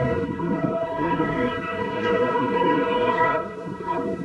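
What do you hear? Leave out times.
WDM3A diesel locomotive's multi-tone air horn sounding in long blasts.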